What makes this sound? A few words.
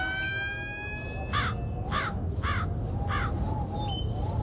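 siren, crow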